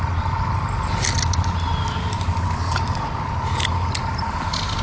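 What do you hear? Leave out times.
Steady low rumble and a constant high hum, with a few sharp clicks from handling a spinning rod and reel and faint bird chirps.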